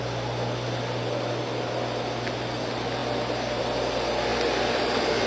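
Running Vitronics XPM3 820 reflow oven: a steady rush of air from its convection fans over a low, even hum, growing slightly louder toward the end.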